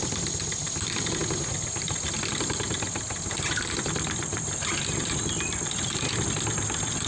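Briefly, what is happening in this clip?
Treadle spinning wheel turning as raw wool is spun into yarn.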